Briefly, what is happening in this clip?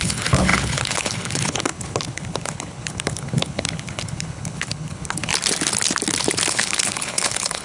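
Wood fire crackling with frequent sharp snaps and pops.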